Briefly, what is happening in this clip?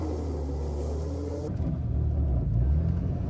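Lifted Ram pickup's Cummins turbo-diesel engine revving hard while the truck spins donuts on snow, its pitch rising and falling with the throttle.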